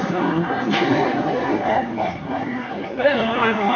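Several people talking at once: overlapping conversational chatter, with one voice coming through louder near the end.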